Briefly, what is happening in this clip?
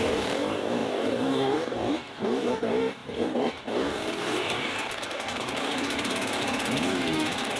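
Hard enduro dirt bike engine revving up and down repeatedly.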